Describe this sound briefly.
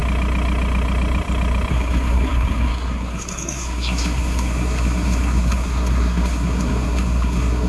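A car driving along a road, heard from inside the cabin.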